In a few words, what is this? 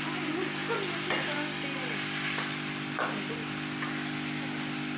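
frying pan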